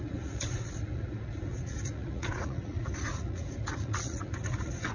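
Paper book page turned and pressed flat by hand on a table: a sharp tap about half a second in, then several short rustles and brushing sounds of hand on paper, over a low steady hum.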